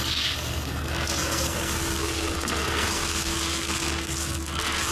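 Shelled corn mixed with feed pellets pouring from a plastic bucket into a wooden trough, a continuous grainy rush of kernels. Under it, a generator runs with a steady low hum.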